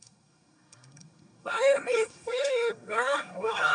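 A woman whimpering in a run of high-pitched, wavering, drawn-out whining cries, starting about one and a half seconds in, just after having her wisdom teeth pulled.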